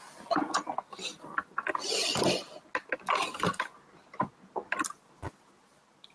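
Scattered light clicks, taps and knocks from handling close to the microphone, with a brief rustle about two seconds in.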